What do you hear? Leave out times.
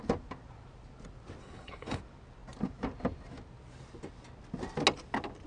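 Junk being rummaged through by hand in a steel dumpster.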